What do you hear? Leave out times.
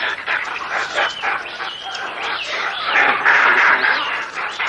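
A troop of rhesus macaques calling in a group fight.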